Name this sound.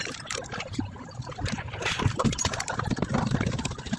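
handling noise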